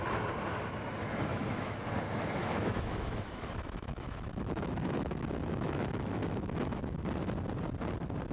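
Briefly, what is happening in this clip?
Strong wind from a nearby tornado blowing hard across the microphone.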